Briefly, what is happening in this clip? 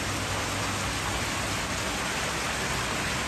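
Water pouring steadily over a pond-outlet weir into a koi pond, a continuous splashing rush.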